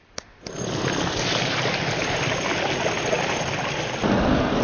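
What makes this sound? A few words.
wind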